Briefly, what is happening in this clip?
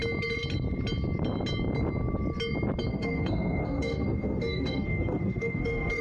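Cowbells on grazing cows ringing irregularly, with frequent sharp clapper strikes and held ringing tones, over heavy wind rumble on the microphone.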